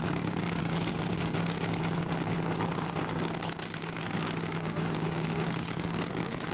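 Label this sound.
drag racing engine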